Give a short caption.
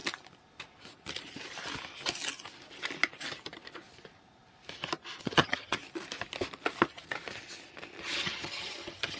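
Cardboard and plastic packaging of a GoPro Hero 9 Black box being handled and opened: rustling, tearing and crinkling, with scattered taps and clicks of the cardboard.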